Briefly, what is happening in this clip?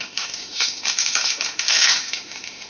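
Foil wrapper of a Panini NBA Hoops Premium Stock card pack crinkling as it is handled and torn open.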